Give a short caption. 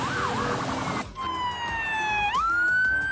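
Police car sirens.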